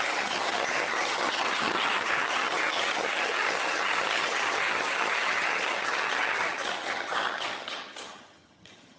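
Audience applauding, many hands clapping at once, tapering off and dying away about eight seconds in.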